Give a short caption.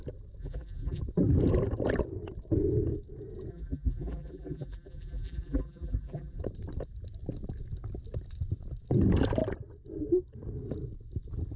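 Muffled underwater rumbling and gurgling of water and bubbles moving around a submerged camera while a spearfisher fights a speared king mackerel on the line, with a few sharper, louder rushes of water.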